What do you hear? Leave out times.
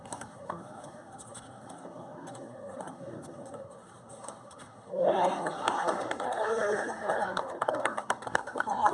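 Voices of handball players and onlookers calling out on an outdoor court.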